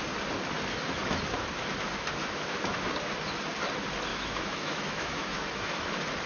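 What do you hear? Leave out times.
Rain falling steadily, with a louder single drop striking now and then.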